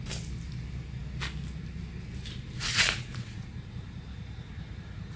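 Handling noise from a handheld camera being moved: a few light brushes and clicks, then one louder rubbing scrape about two and a half seconds in, over a steady low rumble.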